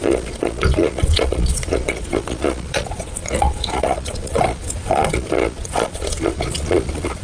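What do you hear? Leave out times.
Close-up chewing of wet chalk coated in chalk paste: moist, squishy mouth sounds with many small crackles and clicks.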